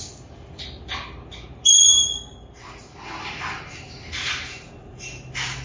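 Cockatiel bathing in a small steel water dish, wings flapping and water splashing in short bursts. About two seconds in, a single short, high whistled chirp, the loudest sound.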